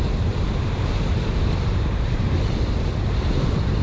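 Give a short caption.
Steady rushing noise of a car on the move: wind buffeting the microphone over a low road and tyre rumble.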